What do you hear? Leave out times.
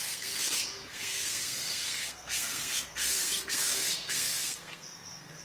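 Paintbrush stroking paint across a painting board.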